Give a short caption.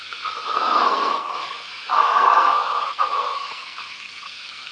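A person's heavy breathing: three long, breathy exhalations like deep sighs.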